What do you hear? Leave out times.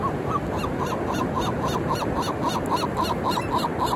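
Seagulls squawking in long runs of rapid, repeated calls over the steady wash of ocean surf.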